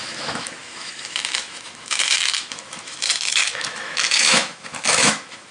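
Hook-and-loop (Velcro) fastener on the knee pocket of camouflage trousers being pulled apart, four short rasping rips with fabric rustling between them.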